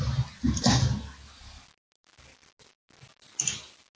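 Computer keyboard keystrokes in the first couple of seconds, one sharp keystroke about a second in, then a single mouse click near the end, with near silence between.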